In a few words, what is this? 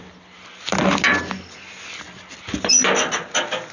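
grill lid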